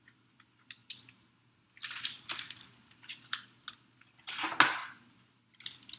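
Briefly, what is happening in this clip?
Soft paper rustling and clicks from a large picture book's pages being handled and turned, in short irregular bursts.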